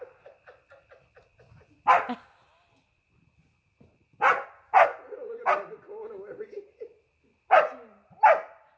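Border collie barking, about six loud single barks spread over several seconds: the first about one and a half seconds in, three close together in the middle, and two more near the end.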